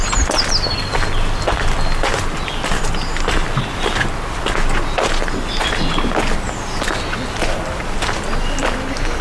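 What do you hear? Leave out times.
Footsteps crunching on a gravel path at a steady walking pace.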